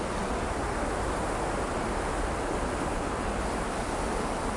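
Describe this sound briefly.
Mountain stream cascading over boulders: a loud, steady rush of white water that does not let up.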